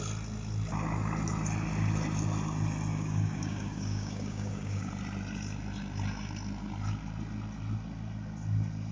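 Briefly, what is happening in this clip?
John Deere 316 lawn tractor running steadily while it mows, a continuous engine drone.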